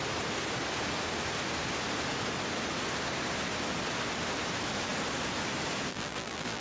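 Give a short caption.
Trümmelbach Falls, a waterfall plunging through a rock gorge inside the mountain, rushing in a loud, steady noise.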